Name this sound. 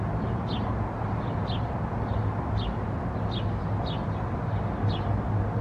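bird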